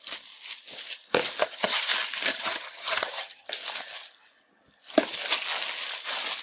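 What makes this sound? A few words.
plastic bag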